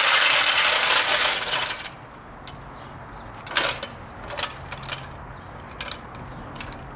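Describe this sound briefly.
Steel floor jacks on asphalt.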